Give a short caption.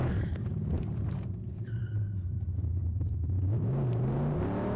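Fox Body Mustang engine running as the car drives off.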